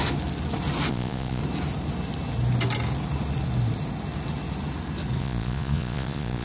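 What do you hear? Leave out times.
Asphalt mixer unit running steadily while hot asphalt mix slides and scrapes down a steel chute into a wheelbarrow.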